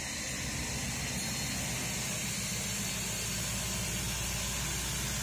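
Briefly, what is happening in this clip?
A train running loud.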